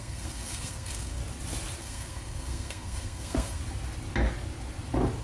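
Shrimp paste sautéing in a nonstick wok with a faint sizzle, stirred with a spatula that knocks against the pan three times, about a second apart, in the second half; the middle knock is the loudest.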